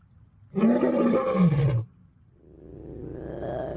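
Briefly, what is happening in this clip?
Male lion roaring.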